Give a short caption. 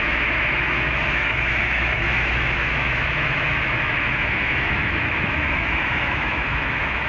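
A steady hiss with a low rumble underneath, from a demolition grab excavator's diesel engine running at a distance.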